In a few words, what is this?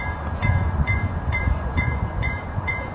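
crossing bell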